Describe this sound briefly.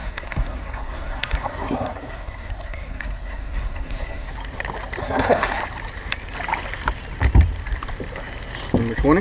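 Sounds of a largemouth bass being fought and landed from a boat: a steady low rumble with a few sharp knocks and several short, louder splashy bursts of noise.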